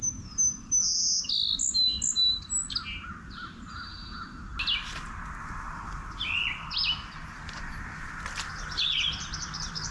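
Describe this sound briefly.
Songbirds chirping and calling in many short notes.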